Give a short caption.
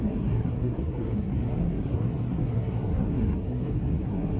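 Steady roar of an Airbus A320's jet engines and rushing airflow heard from inside the passenger cabin during the descent toward landing, a deep even rumble with no breaks.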